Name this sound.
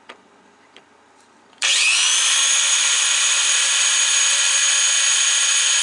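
electric drill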